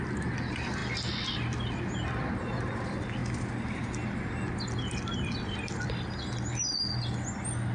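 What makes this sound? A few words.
birds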